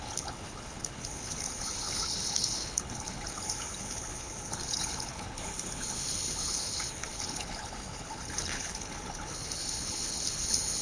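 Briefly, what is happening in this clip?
A scuba diver's exhaled bubbles from the regulator, heard underwater.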